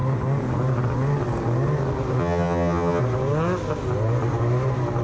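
Snowmobile engine running and revving, its pitch rising and falling with the throttle, with a quick sharp rev about three and a half seconds in.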